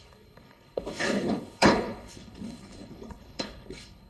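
Broken aluminium climbing and rescue hardware being handled on a plywood bench. A scrape comes about a second in, then one sharp metal clink and a few lighter knocks.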